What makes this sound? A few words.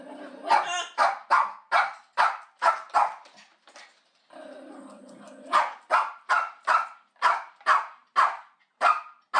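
dog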